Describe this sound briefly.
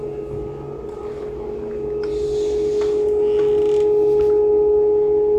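Cruse planetary scanner's stepper-motor table drive running through a continuous scan.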